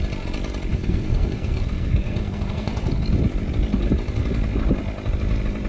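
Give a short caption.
Gasoline chainsaw running steadily, with a few short knocks along the way.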